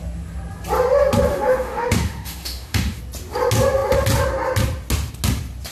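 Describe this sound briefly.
Basketball dribbled on concrete, a steady run of sharp bounces.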